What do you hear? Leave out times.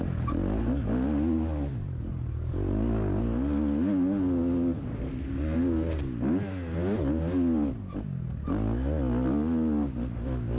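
KTM 250 SX-F four-stroke single-cylinder dirt bike engine under hard riding, its pitch rising and falling over and over as the throttle is opened and closed.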